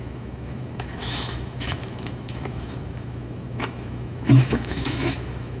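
Paper handling: pages of a thin paperback picture book being turned, with faint soft ticks and scratches. About halfway through and again near the end come louder rustles and knocks as books are shifted in a cardboard box.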